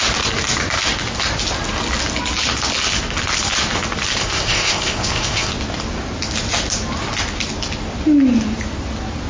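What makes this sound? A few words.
candy wrapper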